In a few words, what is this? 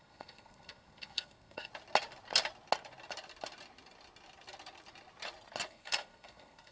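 pot stirring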